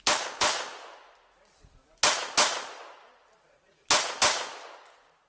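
Browning Model 1910 pistol in 7.65 mm (.32 ACP) fired in double taps: three quick pairs of shots about two seconds apart, then the first shot of a fourth pair near the end. Each shot is followed by a short ringing tail.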